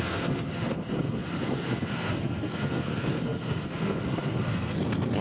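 Steady riding noise from a moving Honda CB Shine motorcycle: wind rushing over the microphone, with the engine running underneath.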